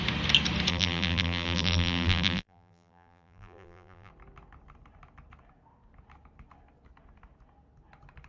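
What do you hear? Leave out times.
Fast typing on a mechanical keyboard: dense, irregular clacking keystrokes over a steady hiss.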